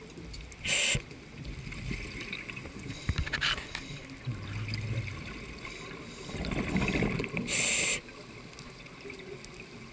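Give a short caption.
Scuba diver breathing through a regulator underwater.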